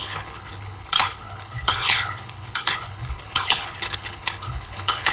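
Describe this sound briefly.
Metal spoon stirring and scooping kedaluman, daluman leaf jelly in coconut milk and palm sugar syrup, in a bowl: a string of sharp clinks of the spoon against the bowl, some in quick pairs.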